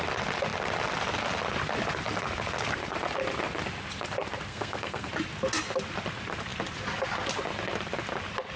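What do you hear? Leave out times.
Rain falling, with scattered heavier drops landing at irregular moments.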